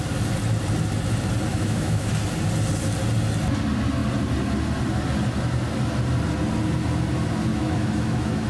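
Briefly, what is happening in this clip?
Steady low drone of commercial kitchen ventilation.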